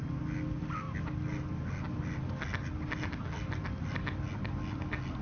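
Mallards quacking in a rapid run of short quacks that grows busier about halfway through, over a steady low hum.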